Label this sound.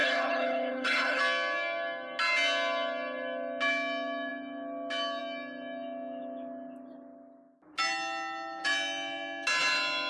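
church bell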